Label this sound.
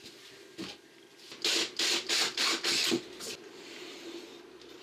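hand tool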